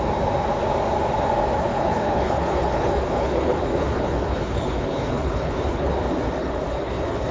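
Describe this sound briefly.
SMRT C151 metro train running in a tunnel, heard inside the carriage.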